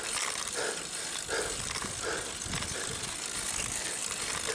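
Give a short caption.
Road bicycle rolling along a paved road, heard from a handlebar-mounted camera: a steady rush of wind and tyre noise with the mount rattling.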